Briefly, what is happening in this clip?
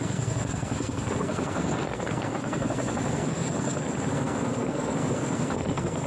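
Helicopter running with a steady, fast rotor chop and a thin, steady high whine above it.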